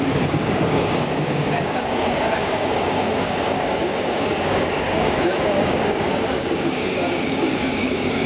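Stockholm commuter rail Class X10 electric multiple unit running at speed, heard from aboard: a steady rumble and rush of wheels on the track. A high whine comes in about a second in, fades near the middle, and returns as several steady high tones toward the end.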